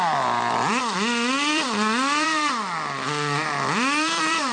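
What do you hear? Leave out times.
Small petrol engine of a handheld yard power tool revving up and down again and again, climbing to a high held pitch under throttle and dropping back to a low idle between bursts.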